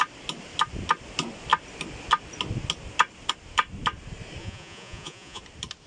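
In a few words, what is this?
knocks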